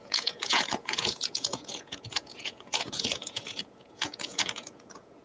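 Baseball cards and their wrapper being handled: a run of quick, irregular light clicks and taps that stops about five seconds in.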